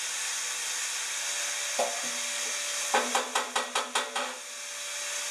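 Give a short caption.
Angle grinder cutting into a lorry exhaust silencer: a steady motor whine with the hiss of the disc on the metal. The pitch sags and climbs back as the disc is loaded and eased off.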